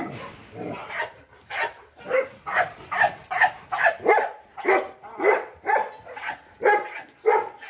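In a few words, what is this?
dog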